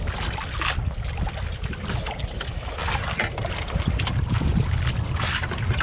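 Steady wind buffeting the microphone on a small boat at open sea, a low rumble with a few short light clicks through it.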